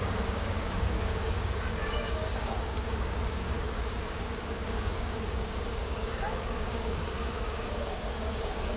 Isny im Allgäu: Hunderte von Bienen im Efeu einer Garagenbegrünung
13. August 2009, 17:25: Hunderte von Bienen hatten sich im Efeu einer Garagenbegrünung versammelt und summten um die Wette. Keine Ahnung, was die da suchten ...
Deutschland, 13 August 2009